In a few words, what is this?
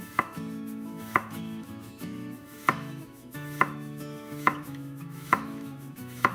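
knife chopping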